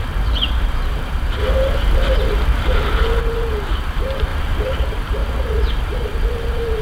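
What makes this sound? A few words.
pigeon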